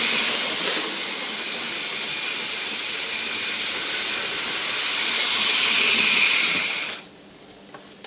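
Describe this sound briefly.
Hornby model train running on its track.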